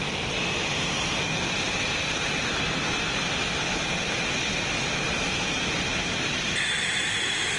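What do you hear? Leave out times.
Fighter jet engines running at taxi power: a steady roar under a high turbine whine that slides slowly up and down in pitch. The sound changes abruptly several times as the shots change.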